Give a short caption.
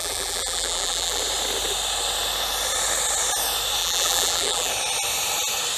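A motor runs steadily at an even pitch.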